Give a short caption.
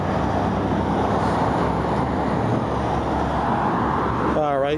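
Steady road traffic at a city intersection: cars passing, with continuous engine and tyre noise.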